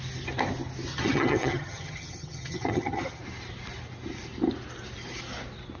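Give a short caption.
Rag rubbing boiled linseed oil into a wooden Springfield 1903 rifle stock, in short, irregular swishes and scuffs.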